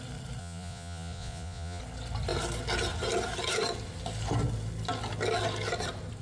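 A metal spoon stirring a fish-sauce, sugar and garlic sauce in an aluminium saucepan. The spoon scrapes and clinks against the pan in a quick irregular run, starting about two and a half seconds in.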